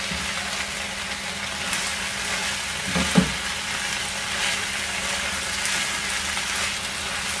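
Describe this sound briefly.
Chopped vegetables and chicken sizzling in a frying pan over full flame while being stirred with a spatula: a steady frying hiss, with a few short knocks of the spatula against the pan.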